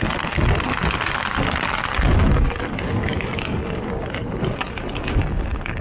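Wind buffeting the microphone in gusts, loudest about two and a half seconds in, over the crunch and crackle of an electric unicycle's tyre rolling on wet gravel.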